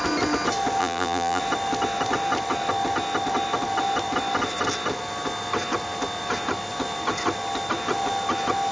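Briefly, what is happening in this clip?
Wooden-framed Ultimaker 3D printer running a print: its stepper motors whine in several steady tones with fine rapid ticking.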